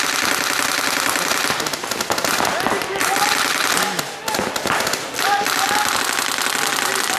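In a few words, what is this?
paintball marker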